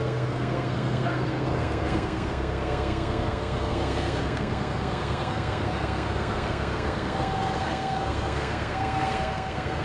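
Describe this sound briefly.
Inside a 2008 New Flyer D40LF diesel transit bus under way: the engine runs steadily with a thin whine that slowly rises, and the low engine note steps up and down several times.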